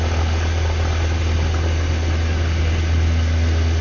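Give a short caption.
Single-engine light airplane's piston engine and propeller at full takeoff power, heard from inside the cabin as a loud, steady drone.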